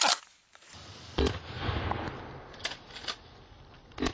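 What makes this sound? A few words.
shotgun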